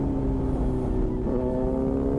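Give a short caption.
Kawasaki Z900 inline-four engine and exhaust heard from the saddle under acceleration.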